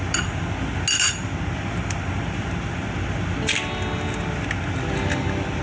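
A metal fork tapping and cracking an eggshell, giving sharp clicks and clinks: one early tap, a short rattling clatter about a second in, and another sharp clack near four seconds. A steady low hum runs underneath.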